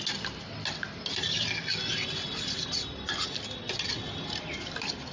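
Steel spoon stirring milk with lumps of ice in a steel bowl: irregular clinks and scrapes of the spoon against the bowl.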